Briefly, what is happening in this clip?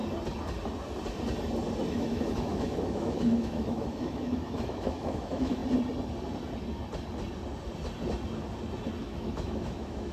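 WAP7 electric locomotive and its passenger coaches passing.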